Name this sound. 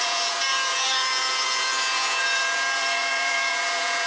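router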